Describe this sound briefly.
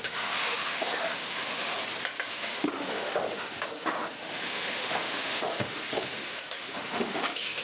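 Food sizzling in a hot wok while a metal ladle rapidly scrapes and knocks against the pan in a continuous, irregular clatter.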